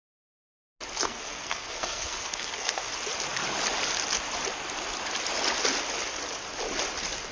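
Shallow sea surf washing and fizzing over hands and a camera held in the foam at the water's edge, with many small splashes. It starts abruptly about a second in.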